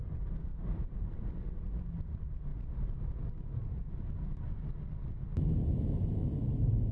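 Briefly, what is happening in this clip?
VW Polo engine heard from inside the cabin during a hard track lap, its revs holding and shifting through the gears.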